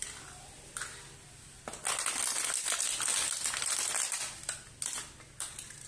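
Thin clear plastic blister packaging crackling loudly for about two and a half seconds as small plastic toys are pulled out of it, with a few light clicks of the plastic toys being handled and set down before and after.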